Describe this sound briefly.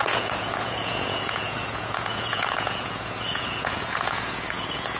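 Crickets chirping steadily in a high, evenly pulsed trill, with scattered sharp clicks and pops throughout.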